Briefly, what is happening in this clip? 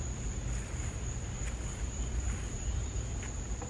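Insects droning steadily at one high pitch over a low rumble, with a few faint ticks.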